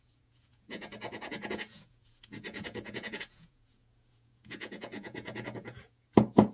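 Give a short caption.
A lottery scratch-off ticket being scratched with a coin-like disc.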